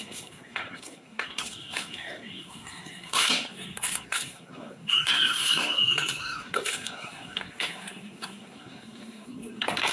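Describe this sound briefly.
Quick runs of tapping as a trowel handle knocks ceramic wall tiles into their mortar bed.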